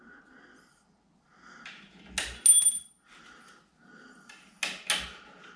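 Light metallic clicks as a small strip of metal shim is handled against the metal shower-door frame extrusion. There is a soft tap a little past two seconds, then a sharp click that rings briefly, and two more clicks about five seconds in.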